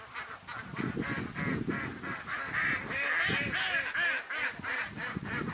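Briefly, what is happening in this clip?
A large flock of domestic ducks quacking, many short calls overlapping in a constant chatter.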